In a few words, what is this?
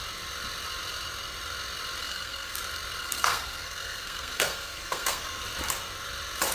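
toy chainsaw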